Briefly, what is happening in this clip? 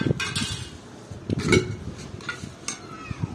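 Tableware clinking.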